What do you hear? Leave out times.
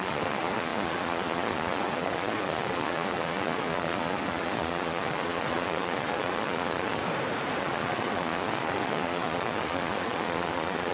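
Shallow mountain river rushing steadily over a rocky, boulder-strewn bed, a constant whitewater rush.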